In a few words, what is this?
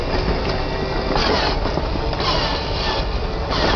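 RC truck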